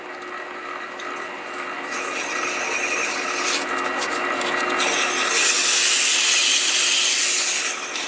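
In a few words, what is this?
lathe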